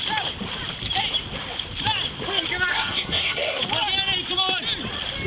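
Dragon boat crew paddling hard: rhythmic splashing of paddle blades driving through the water, with wordless shouted calls from the crew that grow thicker about halfway through.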